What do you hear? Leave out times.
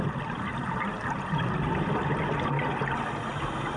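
Scuba diver breathing through a regulator underwater.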